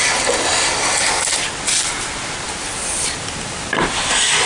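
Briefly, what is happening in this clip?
Circular saw running.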